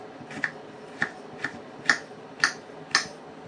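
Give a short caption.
Kitchen knife slicing a white onion on a plastic cutting board.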